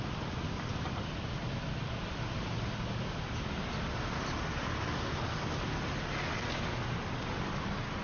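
Street traffic: a steady low rumble of cars and motorcycles moving along a town road.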